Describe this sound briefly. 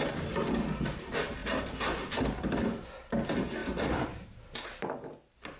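Drawknife shaving bark and wood off a branch taken for cherry, in quick repeated scraping strokes.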